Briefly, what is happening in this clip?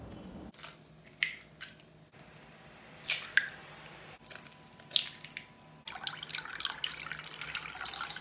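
Kitchen sounds around a glass mixing bowl: a few sharp taps.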